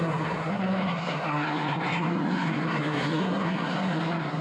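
Several four-cylinder short-track race cars running at speed together around the oval, their engine notes overlapping at different pitches that rise and fall slightly.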